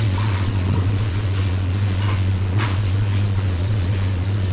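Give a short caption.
A loud, steady low machine hum, unchanging throughout.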